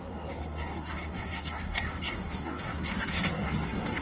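A small utensil scraping and clicking irregularly against a small steel bowl as dry ingredients are mixed.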